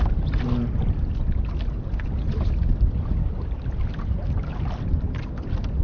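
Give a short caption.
Wind buffeting the microphone on a small outrigger boat at sea, with a rough low rumble and irregular knocks and splashes of choppy water against the hull.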